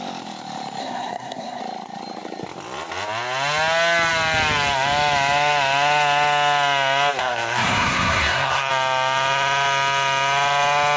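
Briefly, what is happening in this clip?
Two-stroke chainsaw revved up and back down several times.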